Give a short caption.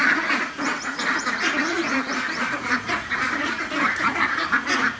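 A flock of 40-day-old ducks quacking and chattering without pause while they feed, many short calls overlapping.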